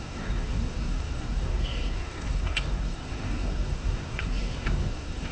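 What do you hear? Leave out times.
Metal spoon scooping and scraping in sand and grit, with a handful of sharp clicks as it knocks the hard surface.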